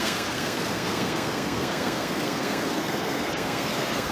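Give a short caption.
Surf breaking and washing up a sandy shore, swelling and easing several times as waves come in, with wind rumbling on the microphone.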